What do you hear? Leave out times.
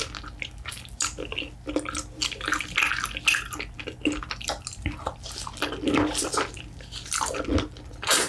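Close-miked wet, sticky chewing of gelatinous spicy braised beef feet, a dense irregular run of sharp mouth clicks and smacks.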